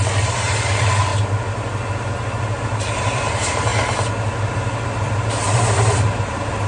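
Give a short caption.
Electric drum sander starting up and running steadily, with repeated rasping bursts as the corners of pine 2x4 blocks are pressed against its sanding sleeve to round them.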